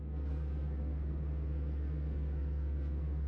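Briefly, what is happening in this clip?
Small fishing boat's engine running steadily with a deep hum.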